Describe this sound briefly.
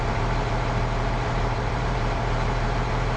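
Keys jangling and clicking.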